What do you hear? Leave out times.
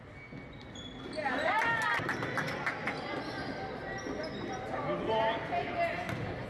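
A basketball bouncing and dribbling on a hardwood gym floor amid sneaker squeaks and the voices of players and spectators, all echoing in a large hall.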